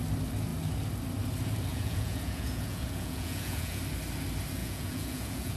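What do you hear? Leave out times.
Flour-dredged pieces shallow-frying in hot fat in a pan, sizzling steadily over a low rumble.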